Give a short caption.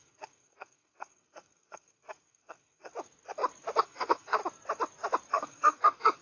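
Chukar partridge calling.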